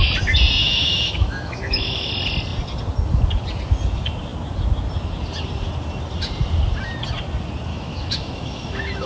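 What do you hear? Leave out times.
Birds chirping and calling.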